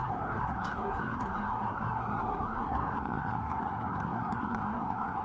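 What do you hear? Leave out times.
Police car siren yelping in fast, repeated up-and-down sweeps, heard from inside the pursuing patrol car.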